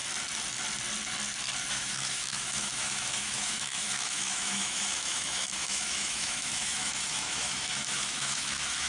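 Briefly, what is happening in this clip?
N scale model freight train running on the layout track: a faint steady rolling hiss of small wheels and motor, which grows a little louder.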